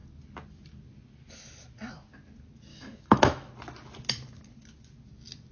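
Light clicks and rustles of a hair flat iron being clamped and drawn through long hair, with a sharp knock about three seconds in and a smaller one about a second later.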